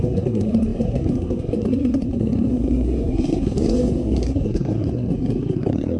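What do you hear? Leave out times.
Enduro dirt bike engine heard close up from the bike itself, revving up and down with the throttle as it rides a rough trail.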